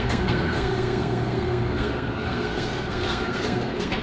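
Turbocharged, junkyard-rebuilt 5.3 L LS V8 running steadily on its first run since the rebuild.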